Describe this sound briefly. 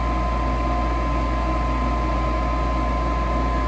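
Draft inducer motor of an Airtemp two-stage gas furnace running steadily after start-up, a low hum with a steady high tone over it, while it pre-purges and proves the pressure switch before ignition.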